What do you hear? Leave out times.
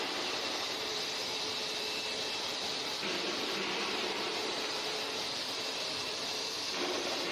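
MIG welding arc from an automatic longitudinal seam welder, hissing steadily as the torch runs along a cylinder's seam.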